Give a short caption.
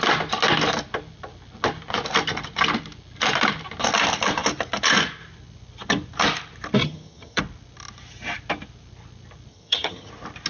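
Plastic clicks and clatter of a cassette tape being taken from its clear case and loaded into a JVC TD-W307 double cassette deck.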